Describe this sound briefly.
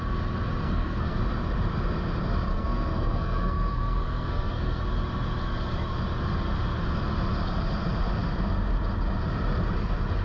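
Sodi rental kart's engine running at racing speed, heard on board over a steady rush of noise. Its pitch rises and falls a little as the lap goes on.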